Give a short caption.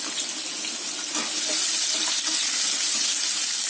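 Chopped shallots, garlic and ginger frying in hot oil.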